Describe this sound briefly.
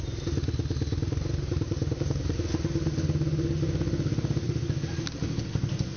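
Honda CBR150R's single-cylinder engine through an NJT Racing tri-oval exhaust with the dB killer removed, running at low revs.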